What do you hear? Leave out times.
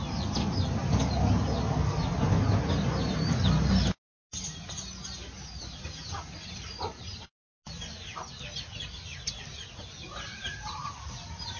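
Chickens clucking and calling in the background.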